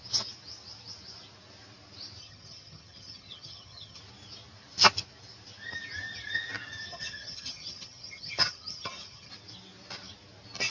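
Kitchen knife chopping onion on a wooden chopping block: four sharp knocks of the blade on the wood, the loudest about four and a half seconds in. Birds chirp faintly throughout, with one longer held call for about two seconds near the middle.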